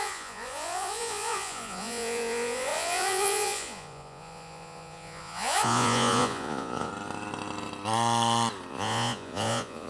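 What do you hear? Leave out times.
RC car's small engine revving hard.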